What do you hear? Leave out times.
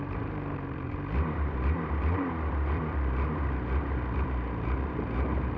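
Snowmobile engine running while riding through deep powder.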